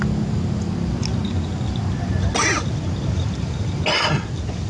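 A person coughs twice, about a second and a half apart, the second cough louder, over a steady low rumble.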